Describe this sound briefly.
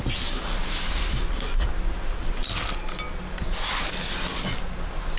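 Food-preparation handling sounds at a glass bowl and wooden cutting board: scattered light clicks, clinks and rustles.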